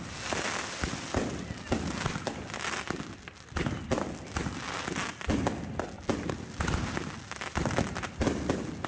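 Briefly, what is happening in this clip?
Aerial fireworks going off in a steady barrage: rapid, overlapping bangs of shells launching and bursting one after another, with only brief lulls.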